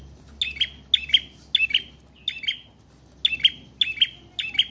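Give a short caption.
Caged prenjak trotol singing long and loud.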